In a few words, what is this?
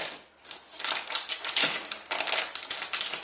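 paper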